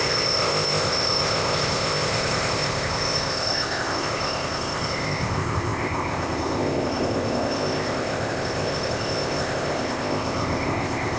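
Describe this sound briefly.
MTU 76-litre V16 gas engine of a combined heat and power plant running steadily, very loud, with a steady high whine over its low drone.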